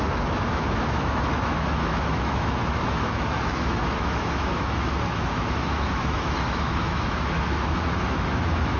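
Steady low rumble of road traffic and running car engines.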